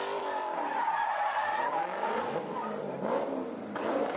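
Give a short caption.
Dodge Charger drifting in donuts: tyres squealing with a wavering pitch while the engine revs up and down over and over.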